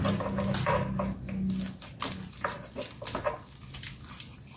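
A knife cuts through the crunchy deep-fried skin of a crispy pata (pork knuckle), making a run of short crackling crunches and clicks that thin out and fade toward the end. A low steady hum sits under the first two seconds.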